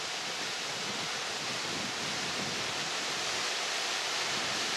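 Calf Creek Falls, a tall waterfall spilling down a sandstone cliff, rushing steadily with an even, bright hiss of falling water.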